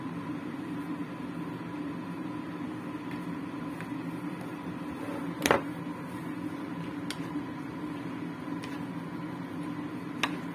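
Steady machine hum of a kitchen appliance motor with a thin steady whine over it, broken by a few knocks of kitchenware against the wok, the loudest about five and a half seconds in and a lighter one near the end.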